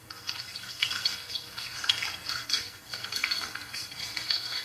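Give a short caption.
A utensil stirring marinade in a glass baking dish.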